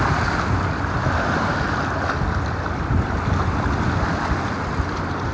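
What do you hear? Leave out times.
Small lake waves washing against the rocky pier edge, with wind buffeting the microphone.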